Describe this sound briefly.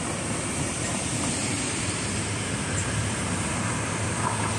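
Steady, loud vehicle noise.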